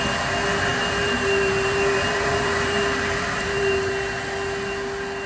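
Steady mechanical drone with a constant mid-pitched hum running under it, cutting off abruptly near the end.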